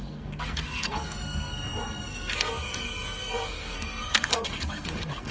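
Canon Selphy compact dye-sublimation photo printer at work, its feed motor whining at a steady pitch that shifts a few times as it draws the paper through for the colour passes. A sharp click about four seconds in.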